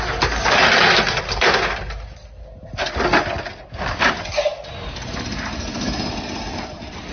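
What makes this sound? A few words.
roller shutter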